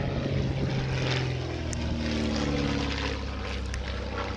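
Ryan Navion's piston engine and propeller droning as the plane flies past, its pitch falling as it goes by.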